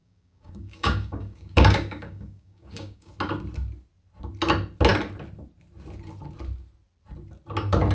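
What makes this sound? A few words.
wrench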